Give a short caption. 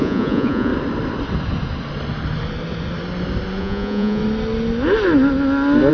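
A quadcopter drone's motors whining steadily as it hovers, the pitch jumping up and straight back down a few times as it is steered.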